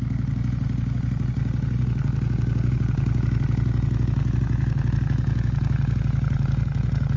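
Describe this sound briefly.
Custom Harley-Davidson V-Rod Muscle's liquid-cooled V-twin idling steadily through an Akrapovič exhaust, freshly started.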